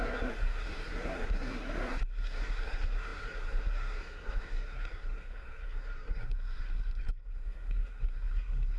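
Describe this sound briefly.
Off-road motorcycle engine under hard riding, its pitch climbing and falling again and again as the throttle is worked through the gears on a rough dirt trail, over a constant low rumble.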